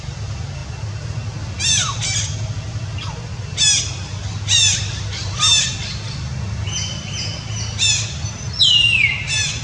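A series of shrill animal calls: short squeals that drop steeply in pitch, coming in quick groups, with two longer falling squeals near the end, over a steady low background hum.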